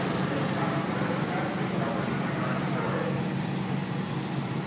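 Dragster engine running at a steady idle, an even low rumble with no revving.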